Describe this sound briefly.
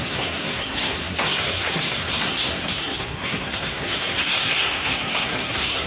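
Bundles of cut bulrushes rustling and crackling as they are handled and stacked, with a dense run of small clicks.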